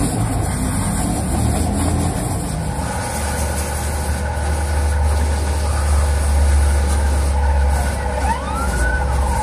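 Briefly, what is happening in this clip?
A hose-fed rotary grinder buffing the rubber of a tractor tyre's torn sidewall, a steady scraping noise.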